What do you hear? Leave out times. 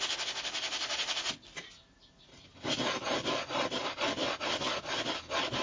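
Steel kitchen-knife blade rubbed rapidly back and forth on wet sandpaper to take off rust.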